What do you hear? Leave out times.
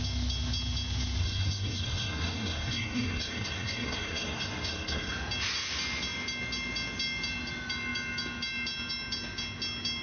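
Union Pacific freight train passing a grade crossing.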